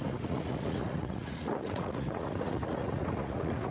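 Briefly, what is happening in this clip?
A vehicle moving along a road, with wind buffeting the microphone: a loud, steady rushing noise.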